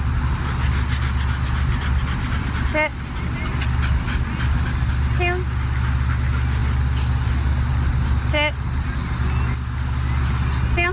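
A woman's short, one-word commands to a dog, given every two to three seconds, over a steady low rumble.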